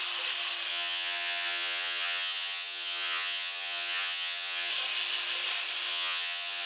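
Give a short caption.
Corded electric dog clippers running steadily while clipping a cocker spaniel's coat, a constant motor buzz over a hiss, the hum wavering briefly a few times as the blade works through the fur.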